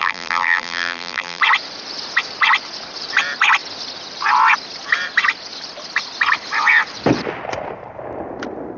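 A run of short animal calls, often in pairs, about one or two a second, over a steady high hiss. A single thump comes about seven seconds in, and the sound then fades out.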